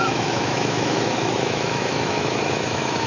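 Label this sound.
outdoor ambience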